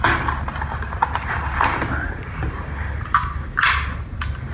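6.5 Grendel cartridges being pressed one at a time into a rifle magazine: a string of about six short metallic clicks spread over a few seconds.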